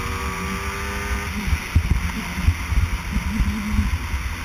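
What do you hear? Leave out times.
Racing kart engine under way, pulling hard.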